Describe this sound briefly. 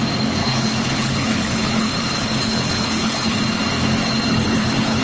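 Vickers Vanguard (Merchantman) airliner's Rolls-Royce Tyne turboprop engines running steadily on the ground, a high turbine whine over a low propeller drone.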